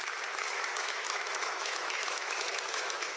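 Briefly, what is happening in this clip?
A crowd applauding.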